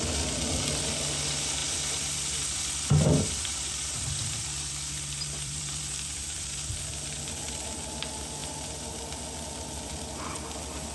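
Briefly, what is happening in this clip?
Food sizzling steadily as it fries in a pan.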